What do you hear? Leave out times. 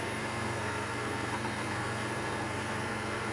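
2002 Pontiac Grand Prix GT's 3.8 L 3800 Series II V6 idling at just under 1,000 rpm, heard from inside the cabin.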